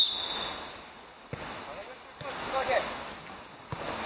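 Referee's whistle, one short high blast, signalling the kickoff. It is followed by a couple of dull thuds of the ball being kicked and a distant shout from the pitch.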